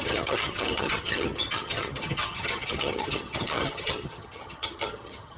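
Ratchet strap being worked to tie a vehicle down on a car trailer: a fast, irregular run of sharp clicks that stops about five seconds in.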